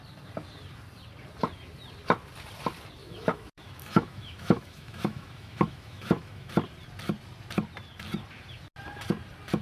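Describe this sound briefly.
Large cleaver chopping lemongrass on a thick wooden chopping block.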